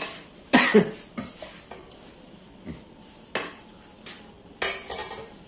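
Metal ladle clinking against a metal pot and dishes while serving: a handful of sharp clinks with short ringing, the two loudest close together about half a second in.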